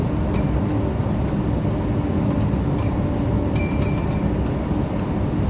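Light, irregular clicks and scrapes of a spatula against a porcelain Büchner funnel, scraping white trimyristin crystals out into a glass beaker; the clicks cluster around the middle. A steady low hum runs underneath.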